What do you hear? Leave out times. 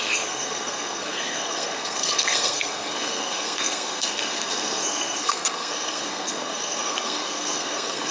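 Outdoor ambience under a tree canopy: a steady background hiss with faint high chirps, broken by scattered sharp clicks and knocks.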